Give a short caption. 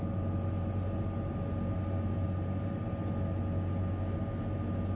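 Cabin noise inside a Boeing 777-200ER climbing out: a loud, steady drone of engines and rushing air, with a deep hum underneath and several steady whining engine tones.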